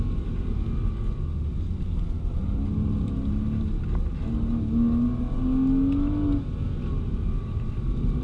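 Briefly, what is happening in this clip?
Porsche Boxster's engine heard from inside the cabin under hard driving, its pitch rising again and again under acceleration and dropping at each gear change or lift for a corner. A steady low rumble of road and wind noise runs underneath.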